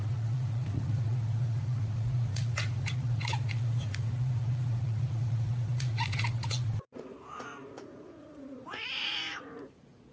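A steady low hum with scattered sharp clicks, then an abrupt change to a cat meowing in a drawn-out, wavering yowl, loudest near the end.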